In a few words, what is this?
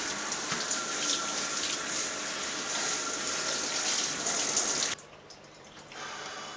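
shower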